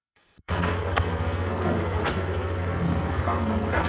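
Steady low rumble with hiss on the microphone, cutting in abruptly just under a second in, with a couple of faint clicks over it.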